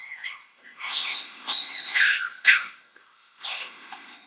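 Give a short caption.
Puppy barking in short, high yaps, about eight of them with pauses in between.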